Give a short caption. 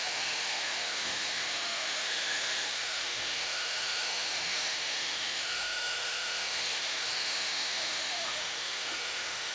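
Handheld electric power tool running steadily as it cuts and grinds into a block of ice, a continuous motor whine.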